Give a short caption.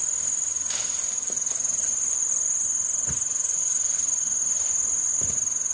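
A chorus of insects making one steady, high-pitched, unbroken drone, with a few faint knocks now and then.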